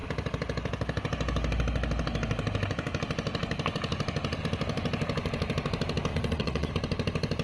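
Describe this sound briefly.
Small go-kart engine running as the kart is driven, holding a fairly steady note with only small changes in pitch.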